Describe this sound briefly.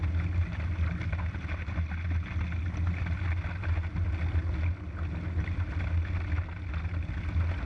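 Whitewater of the Severn tidal bore rushing and churning around a kayak surfing the wave, heard from a camera mounted on the kayak's bow: a steady, unbroken rush with a heavy low rumble.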